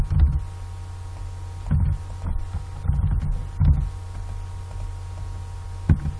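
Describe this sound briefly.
Computer keyboard typing, picked up by the microphone as bursts of dull thumps over a steady low electrical hum.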